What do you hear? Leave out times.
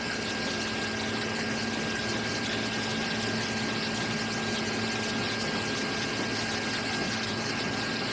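Small electric motor running steadily, belt-driving a miniature grain mill as it grinds wheat, with a constant hum.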